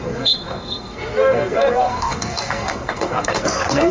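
People talking close by, with one short high-pitched tone about half a second in.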